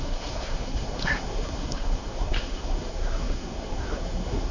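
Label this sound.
bird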